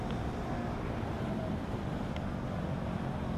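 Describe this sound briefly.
KTM Duke motorcycle engine running at highway speed, about 85 to 95 km/h, with heavy wind rush on the helmet microphone.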